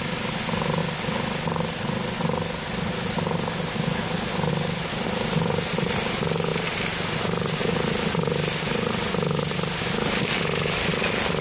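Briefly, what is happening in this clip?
A Scottish Straight cat purring steadily and softly. The purr swells and eases in an even rhythm with each breath.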